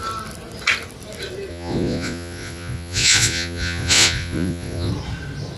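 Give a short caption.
Small screwdriver prying and scraping at the seam of an electric blanket's plastic hand controller.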